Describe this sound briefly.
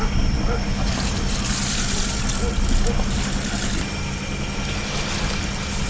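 A sailing yacht's auxiliary engine running steadily under way, a low hum with wind and water rushing past.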